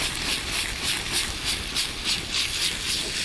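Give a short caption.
Food frying in olive oil in a pan.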